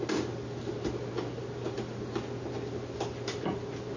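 Scattered light metallic clicks and ticks of a Phillips screwdriver turning a screw into the iMac's metal RAM access cover, with one sharper click about a quarter second in and a few more near the end.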